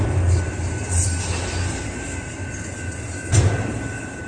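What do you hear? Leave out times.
Freight train cars rolling past at close range.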